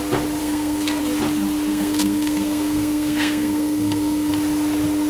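Steady machine hum, a single low droning tone, with scattered light footsteps and small knocks.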